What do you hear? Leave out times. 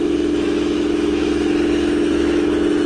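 Henglong RC M41 Walker Bulldog tank running.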